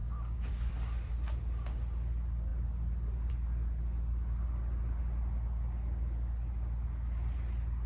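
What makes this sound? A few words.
insects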